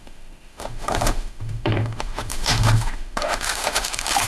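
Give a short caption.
Hands tearing open a hockey trading-card pack wrapper and crinkling it, in irregular rustling bursts.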